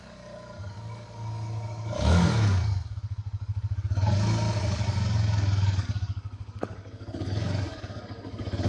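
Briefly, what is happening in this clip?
Honda CBR150R's single-cylinder engine idling and being revved in a series of throttle blips.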